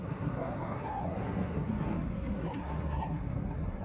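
An off-road jeep's engine running hard as it drives along a dirt track, a dense steady rumble, with spectators shouting over it.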